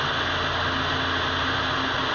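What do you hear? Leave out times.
Paint spray booth's ventilation fans running: a steady rush of air with a low hum underneath.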